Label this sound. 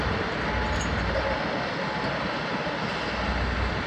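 background noise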